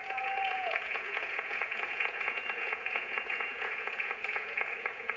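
Audience applauding, dense irregular clapping, with a voice cheering near the start.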